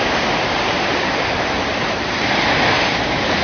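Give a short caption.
Rough sea in a heavy swell: waves surging and breaking in a steady rush, with wind.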